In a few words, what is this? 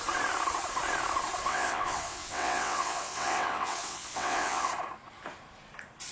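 paint sprayer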